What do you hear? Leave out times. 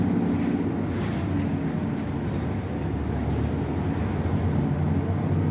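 Cabin noise inside a moving 2015 Gillig 29-foot hybrid bus. Its Cummins ISB6.7 diesel and Allison hybrid drive hold a steady drone whose pitch shifts slowly, over road noise.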